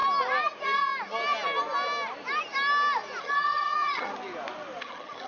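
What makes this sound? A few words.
cheering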